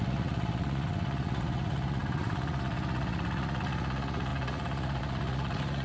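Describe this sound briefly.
Yanmar two-wheel hand tractor's single-cylinder diesel engine running steadily while plowing a flooded rice paddy.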